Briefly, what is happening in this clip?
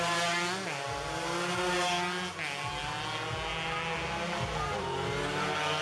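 Several two-stroke racing motorcycles revving hard, their engine pitch climbing and dropping back again and again as they run through the gears past the fence.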